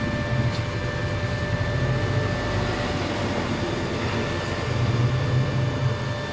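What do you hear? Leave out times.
Cooling fan of an Ingco inverter welding machine running steadily while the machine is powered on: several steady tones over a low rumble that swells and fades.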